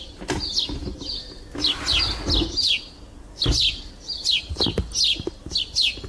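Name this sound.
blender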